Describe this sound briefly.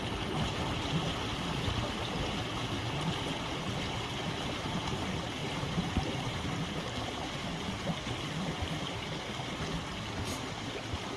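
Steady rush of a stream pouring over small waterfall cascades into rock pools.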